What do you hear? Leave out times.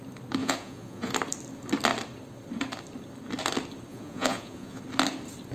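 Dry Koksol edible clay being bitten and chewed close to the microphone.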